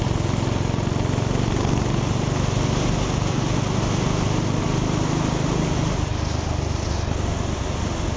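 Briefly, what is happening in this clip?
Motorcycle engine running at road speed under the rider, with wind noise.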